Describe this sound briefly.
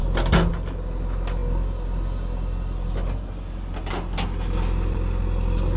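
JCB 3DX backhoe loader's diesel engine running steadily under load as its rear bucket digs into soil, with several sharp clanks and knocks from the bucket and arm.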